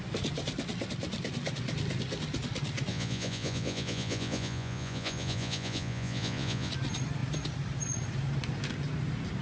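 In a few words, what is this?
plastic container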